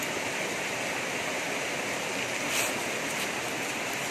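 Steady rushing of a shallow forest stream running over rocks, with one brief sharp rustling noise about three seconds in.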